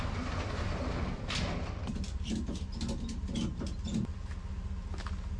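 A pickup truck's engine idling steadily under the rattle of a metal roll-up storage door being pulled shut, followed by a run of knocks and clicks.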